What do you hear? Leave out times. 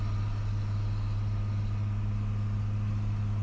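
Cummins 5.9-litre 12-valve inline-six diesel heard from inside the truck's cab while driving.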